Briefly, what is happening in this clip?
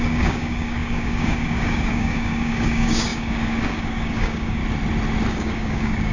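Triumph Tiger adventure motorcycle's engine running at a steady pace on the move, its note holding even, with wind rumbling on the bike-mounted microphone.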